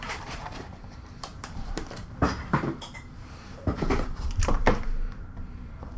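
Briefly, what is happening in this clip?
Hands handling trading-card boxes and packaging.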